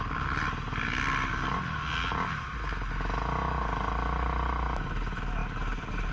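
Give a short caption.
Kawasaki KX250F four-stroke single-cylinder motocross engine, heard on board, running hard and revving with the throttle.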